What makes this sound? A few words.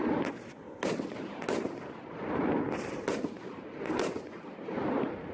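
firework cake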